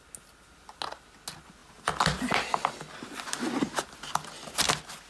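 Clicks and knocks of a toolbox being handled and opened: a few scattered clicks, then a dense run of clicking and knocking for about three seconds.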